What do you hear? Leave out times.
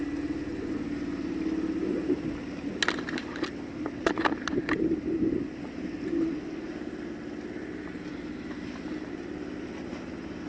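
Small engine on a bangka outrigger boat running at a steady drone.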